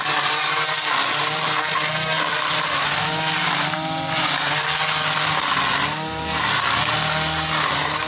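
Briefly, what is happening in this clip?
Cordless battery grass trimmer with a plastic cutting blade running and cutting short lawn grass. Its electric motor whine wavers up and down in a regular pattern, with a light crackle from the grass being cut.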